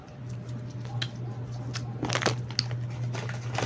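Plastic snack-cake wrapper crinkling and rustling as it is handled, in clusters of crackles that are busiest in the second half, over a low steady hum.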